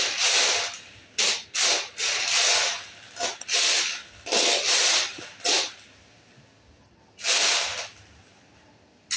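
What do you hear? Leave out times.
Dried beans rattling and sliding across a metal tray as fingers rake through them to sort them, in irregular short rushes with brief pauses between.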